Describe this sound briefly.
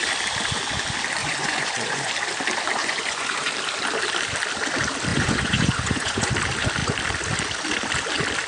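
Shallow mountain stream running and babbling over a rocky bed, a steady rush of water.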